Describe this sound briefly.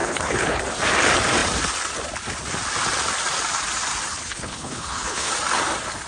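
Wind rushing over the microphone while sliding downhill.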